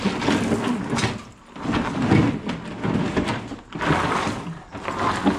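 A heavy wooden cabinet being walked and shoved across a gravel floor: its base scrapes and crunches on the loose gravel in a series of uneven pushes.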